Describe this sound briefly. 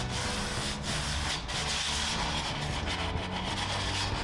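150-grit sandpaper wrapped around a foam sanding block, rubbed by hand over a wooden chair's old finish in repeated back-and-forth strokes. It is a light scuff sand that gives the surface tooth for chalk paint.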